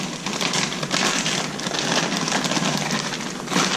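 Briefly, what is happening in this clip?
Plastic parts bags and bubble wrap crinkling and rustling as they are handled and unwrapped, with scattered clicks and a couple of louder knocks.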